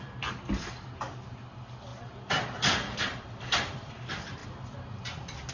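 Metal clanks and rattles from the steel can columns and rack of an open Vendo 720 drink machine as they are handled: a string of sharp knocks, loudest about two and a half seconds in, over a steady low hum.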